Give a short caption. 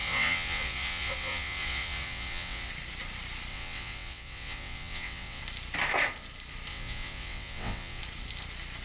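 Steaks sizzling on a hot, ridged cast iron grill pan: a steady high frying hiss that slowly fades, with a few sharp clicks and pops scattered through it.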